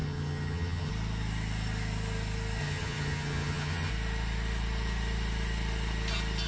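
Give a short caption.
A small engine running steadily with a constant low hum.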